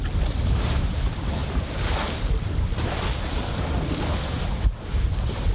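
Wind buffeting the microphone with a steady low rumble, while waves wash and splash against the sailing raft in several surges.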